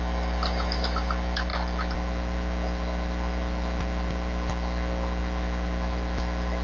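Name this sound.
mouse click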